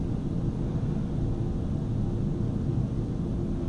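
Steady low rumbling hum of room background noise, even and unchanging throughout.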